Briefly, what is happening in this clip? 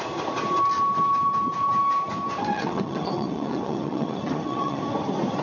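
Narrow-gauge steam train on the Ffestiniog Railway running, heard from on board: a fast, even clicking of the wheels.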